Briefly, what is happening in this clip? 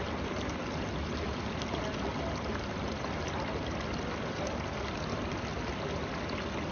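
Water from a small decorative rock-style fountain pouring steadily from its spout and splashing onto the rocks and into the basin, with a faint steady hum underneath.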